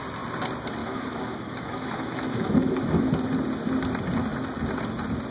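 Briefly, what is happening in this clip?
Rain falling steadily during a thunderstorm, with low rolls of thunder.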